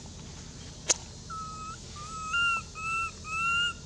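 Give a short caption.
Baby long-tailed macaque crying: short whistle-like whimpers in twos and threes.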